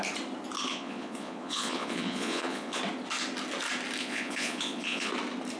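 Crisp pani puri shells being cracked open by hand and crunched while chewing: a string of short, irregular crackles and bites, with a louder burst right at the start.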